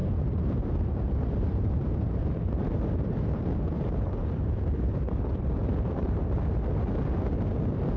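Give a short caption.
Strong wind buffeting the microphone of a camera on a moving motorcycle: a loud, steady low rumble of wind noise.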